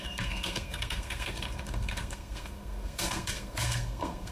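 Computer keyboard typing: irregular keystroke clicks, with a quicker, louder run of keys a little past three seconds in.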